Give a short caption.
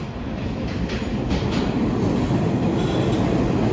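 New York City subway train running through a station, its wheels clicking over rail joints in a quick, uneven rhythm.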